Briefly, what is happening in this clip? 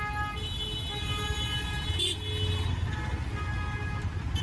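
Jammed city traffic: vehicle horns honking again and again over the steady low rumble of idling and crawling engines.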